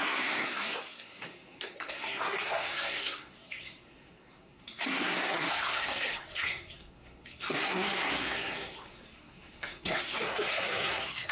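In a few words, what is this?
water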